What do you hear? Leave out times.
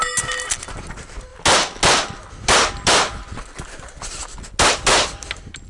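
A pistol fired in rapid strings of shots, with steel target plates ringing out as they are hit. There are brief pauses between the strings.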